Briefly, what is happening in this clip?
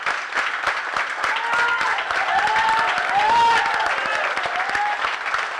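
A seated audience applauding, many hands clapping together.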